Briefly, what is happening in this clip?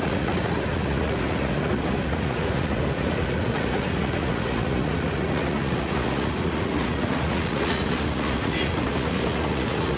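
Freight cars (covered hoppers and boxcars) rolling past close by: a loud, steady rumble with wheel clatter and a few sharp clanks.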